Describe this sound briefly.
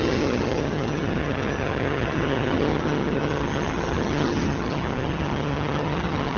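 Steady wind rush and road noise on the microphone of a Xiaomi Mi Pro 2 electric scooter riding along a city street, with car traffic passing.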